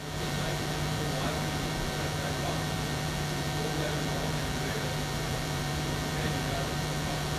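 Steady electrical mains hum with hiss from the sound system, coming up over the first half second and then holding an even level.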